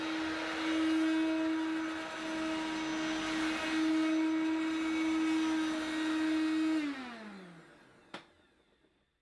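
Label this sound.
vacuum cleaner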